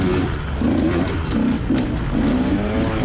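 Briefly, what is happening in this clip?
Off-road dirt bike engine running hard under constantly changing throttle.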